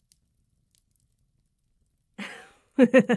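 A near-silent pause, then near the end a woman's short "ah" and a burst of rapid, pulsing laughter.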